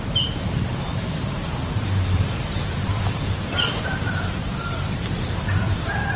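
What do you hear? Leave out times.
Outdoor bird ambience: a rooster crowing and scattered short bird chirps, over a steady low rumble and a thin, steady high-pitched tone.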